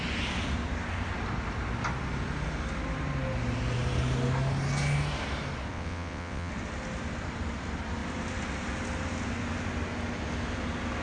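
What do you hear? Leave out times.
Volvo EC330BLC excavator's diesel engine running steadily as it works its hydraulics to load a dump truck.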